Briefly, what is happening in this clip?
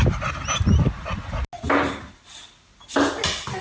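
Wind rumbling on the phone's microphone.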